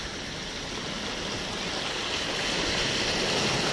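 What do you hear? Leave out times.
Small sea waves breaking and washing up a pebble and rock shore.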